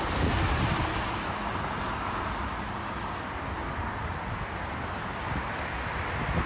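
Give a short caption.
Road traffic on a wide city street, a steady wash of passing cars swelling and easing, with several gusts of wind buffeting the microphone.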